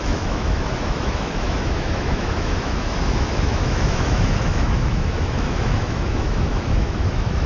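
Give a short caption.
Rushing whitewater of a river rapid churning and breaking around the bow of a canoe, a steady loud wash with a heavy wind rumble on the microphone.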